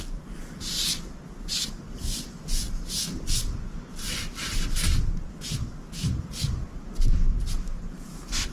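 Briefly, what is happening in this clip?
Paintbrush scrubbing stain onto a wooden door panel.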